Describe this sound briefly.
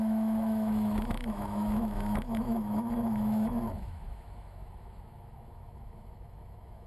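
Stand-up jet ski engine running hard at speed: a loud, steady buzzing note that wavers briefly a few times.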